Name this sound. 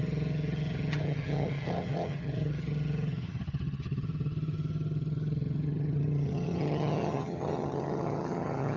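dirt bike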